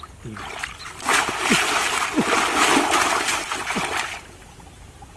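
Hands splashing and churning through shallow muddy water, a loud burst lasting about three seconds that starts a little over half a second in and stops suddenly.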